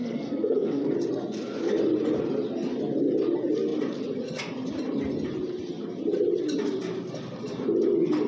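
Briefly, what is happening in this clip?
Gaditano pouter pigeons cooing almost without a break, low coos that swell and fade over and over.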